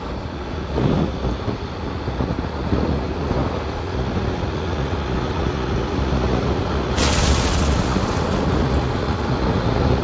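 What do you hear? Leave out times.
A 150cc motorcycle engine running steadily at road speed, with rushing wind and road noise.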